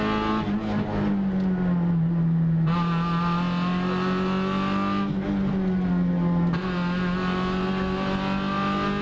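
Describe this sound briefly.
VW Polo rally car's engine, heard from inside the cockpit, running hard on a twisting stage. Its note falls and climbs several times as the car goes through bends.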